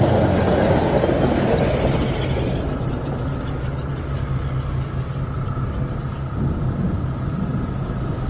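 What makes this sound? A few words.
diesel locomotive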